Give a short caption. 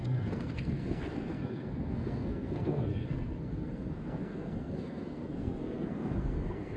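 Sea surf washing and foaming over rocks, with wind buffeting the microphone.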